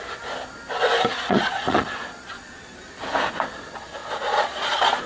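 Wooden board handled and slid on a workbench: faint rubbing of wood with a few light knocks as it is set down and shifted.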